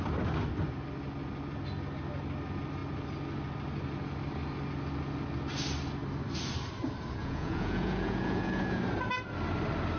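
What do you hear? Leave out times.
CNG-powered Mack LEU garbage truck running and revving as its hydraulics lift a McNeilus Pacific carry can over the cab to dump it into the hopper. A whine rises and falls over and over, with several sharp metal bangs.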